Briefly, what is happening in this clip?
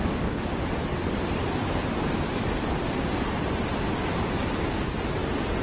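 Mountain creek waterfall: whitewater pouring over boulders, a loud, steady rush of water.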